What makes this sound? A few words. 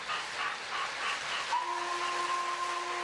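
model train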